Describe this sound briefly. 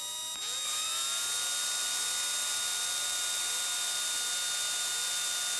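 Cockpit engine drone of a Piper Arrow.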